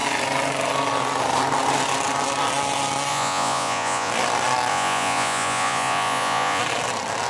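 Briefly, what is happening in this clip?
Small two-stroke pocket mini bike engines buzzing at high revs, their pitch rising and falling with the throttle.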